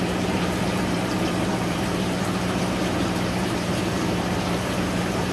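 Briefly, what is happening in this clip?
Steady bubbling and trickling water from aquarium sponge filters run by airline, over a constant low hum.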